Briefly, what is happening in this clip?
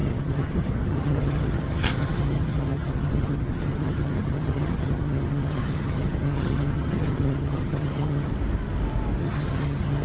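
Komatsu PC75UU mini excavator's diesel engine running steadily as the machine digs and moves dirt, a continuous low drone.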